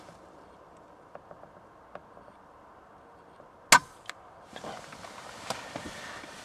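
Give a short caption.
Air rifle firing a single shot.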